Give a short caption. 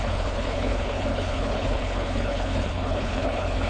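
BMW R1250GS Adventure's boxer-twin engine running at a steady cruise with wind noise, heard from the rider's position.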